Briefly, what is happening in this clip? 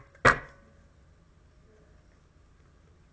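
Tarot or oracle cards being shuffled and handled by hand: a few short rustling bursts.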